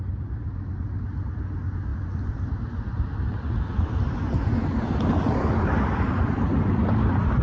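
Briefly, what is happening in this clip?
Cars driving over the crossing, with tyre and engine noise building.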